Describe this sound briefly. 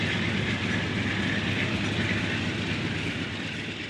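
Freight train rolling past, its cars rumbling and clattering over the rails, with a locomotive's multi-note air horn sounding.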